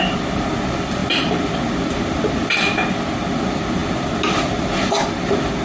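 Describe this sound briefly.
Metal kitchen utensils clinking and knocking against cooking pots.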